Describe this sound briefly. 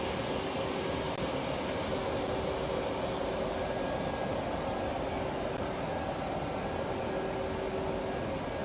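Chamomile processing-line machinery running: conveyors, electric motors and a blower give a steady mechanical din with a hum that comes and goes.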